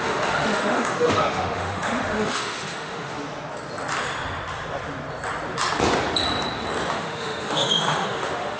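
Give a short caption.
Table tennis rallies: the ball clicks off the paddles and the table in quick, irregular series, with a few short high squeaks between the strokes.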